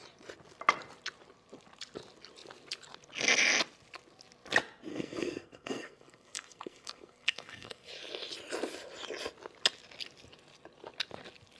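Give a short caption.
A person sucking marrow out of a section of spicy braised sheep bone.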